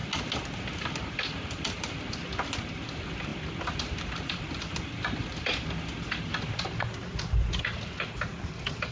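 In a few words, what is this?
hail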